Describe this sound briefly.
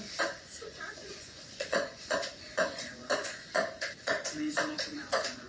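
Table tennis rally on a wooden kitchen table: the ball ticks back and forth between paddle and table in quick runs of sharp clicks. There are a couple of short breaks in the play.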